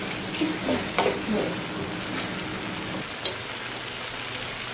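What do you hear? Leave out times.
Squid rings in a thick masala sizzling in a frying pan while a spatula stirs them, with scattered scrapes and taps against the pan.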